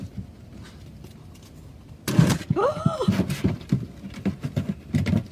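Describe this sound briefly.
Pit bull puppy jumping off and back onto a raised plastic dog cot, its paws knocking on the cot.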